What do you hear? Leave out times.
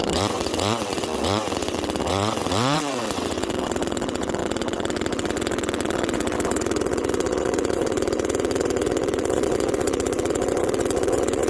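Neotec 2500 25cc two-stroke top-handle chainsaw running, its carburettor not yet tuned.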